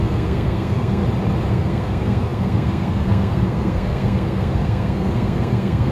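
Steady low mechanical hum of running machinery, with no clicks or changes.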